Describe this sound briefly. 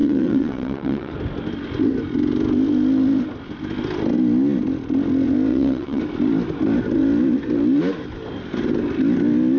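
Enduro dirt bike engine revving hard and dropping back again and again as the throttle is opened and closed, with scattered knocks and clatter.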